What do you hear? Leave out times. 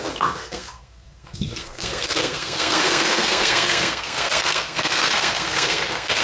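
Package being handled and opened: a few light knocks.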